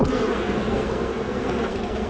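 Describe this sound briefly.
Honey bees buzzing steadily over an open hive.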